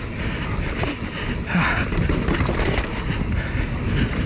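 Mountain bike descending a dirt trail at speed: a continuous rumble of knobby tyres on dirt and dry leaves, with irregular clicks and knocks as the bike rattles over bumps.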